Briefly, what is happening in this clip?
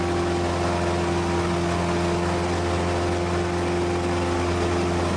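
Cessna 172's piston engine and propeller running steadily at high power in the climb after takeoff, heard from inside the cockpit as a loud, even drone with several steady tones and no change in pitch.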